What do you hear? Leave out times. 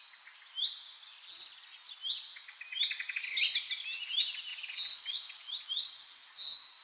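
Several songbirds chirping and singing continuously, a busy chorus of quick, high notes and short trills.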